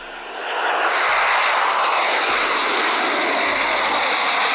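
MiG-15 jet fighter flying past low, its jet engine noise swelling loud about a second in and then holding. A whine falls in pitch as it goes by.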